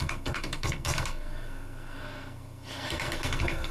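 Typing on a computer keyboard: a quick run of keystrokes, a pause of about a second and a half, then a second short run of keystrokes near the end.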